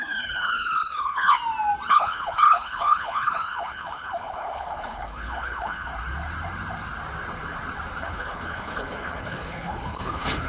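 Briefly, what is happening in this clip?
Police sirens on passing patrol vehicles, two or more sounding at once.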